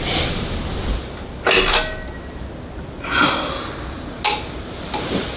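A few separate household knocks and clicks, the loudest just under one and a half seconds in with a brief ringing tone, and a sharp click with a high ring a little after the middle.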